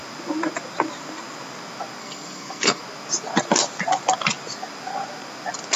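Cardboard Panini Prime hockey card boxes being handled and opened with a small tool. There is a scatter of short taps, clicks and crinkles: one sharp click about two and a half seconds in, a run of small ticks just after, and a quick cluster of clicks near the end.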